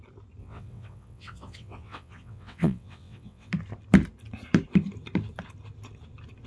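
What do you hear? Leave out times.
Close-up chewing and crunching of breaded cheese pork cutlet with curry rice, made up of many small sharp clicks.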